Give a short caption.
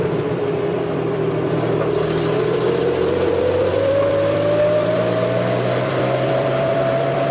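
Daimler Ferret scout car on the move, its Rolls-Royce six-cylinder petrol engine running steadily.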